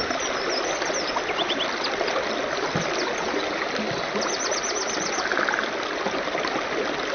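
Outdoor ambience: a steady hiss with small birds chirping now and then, including a quick run of about ten high notes about four and a half seconds in.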